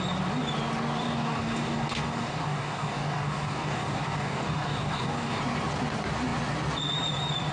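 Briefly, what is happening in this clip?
Steady background rumble of road traffic, with scattered small clicks and taps from the plastic casing and parts of a feature phone being handled.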